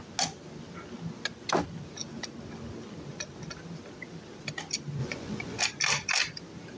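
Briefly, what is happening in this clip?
Plastic toy-train parts being handled and fitted together: scattered light clicks and taps.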